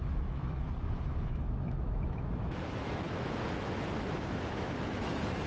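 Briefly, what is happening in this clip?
Car driving through a road tunnel, a dense low rumble of engine and tyres.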